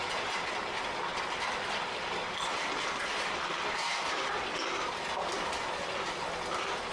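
Water at a rolling boil in a steel pot: a steady bubbling with many small irregular pops. A few louder clinks and scrapes come from metal tongs moving around in the pot, from about two and a half to four and a half seconds in.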